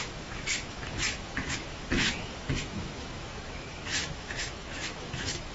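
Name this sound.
paintbrush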